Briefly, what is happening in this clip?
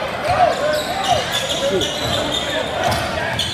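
Crowd murmur and chatter in a gymnasium during a basketball game, with a basketball bouncing on the hardwood court.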